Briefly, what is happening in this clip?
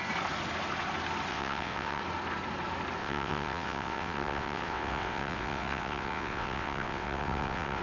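Chicken pieces deep-frying in a kadai of hot oil: a steady, loud sizzle.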